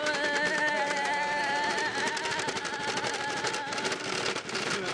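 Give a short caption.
Shopping cart wheels rattling in a fast, continuous clatter as the cart is pushed at speed over brick pavers.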